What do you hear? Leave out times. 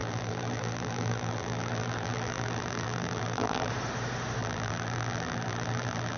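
Steady whir of a fan blowing air through insulated dryer duct.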